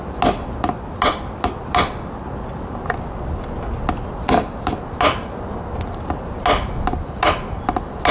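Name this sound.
hammer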